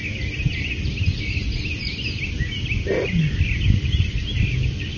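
Small birds chirping steadily in the background over a low outdoor rumble, with one brief low sound about three seconds in.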